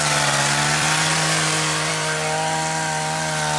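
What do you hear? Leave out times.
HT230 handheld rice cutter's small petrol engine running at high speed as it cuts rice.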